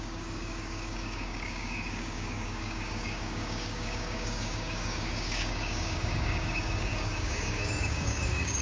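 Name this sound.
crane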